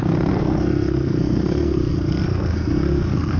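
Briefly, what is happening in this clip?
Sport quad's engine running hard under steady throttle, heard from the rider's own machine. Many short clattering knocks come from the chassis and suspension over the rough trail.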